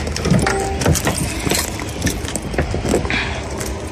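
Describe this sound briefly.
Car keys jingling and a Mercedes-Benz car door being unlocked and opened while someone gets in: a scatter of sharp clicks and knocks.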